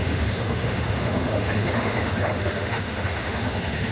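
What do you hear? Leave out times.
Florida East Coast Railway intermodal freight train passing, its trailer and double-stack container cars rolling over the rails with a steady low rumble, hiss and clatter of wheels.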